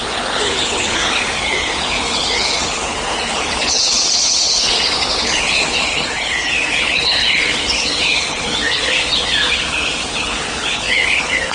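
Woodland birdsong in spring: several small birds singing at once with short chirps and whistles, and a loud rapid trill about four seconds in.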